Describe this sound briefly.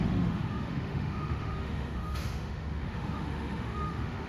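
Fire engine's engine running as it backs into its station, swelling briefly, with a reversing beeper sounding on and off.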